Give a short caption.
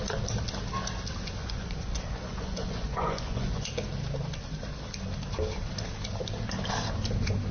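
Eating by hand from stainless steel bowls and plates: scattered light clinks and knocks of steel dishes.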